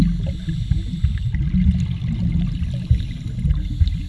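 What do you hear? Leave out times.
Scuba divers' regulator exhaust bubbles gurgling underwater, heard muffled and low through a GoPro Hero3's waterproof housing.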